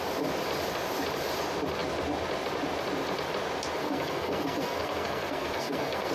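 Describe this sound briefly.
Running noise heard inside a passenger coach of a moving train: a steady rumble of the wheels on the rails, with frequent light clicks and knocks.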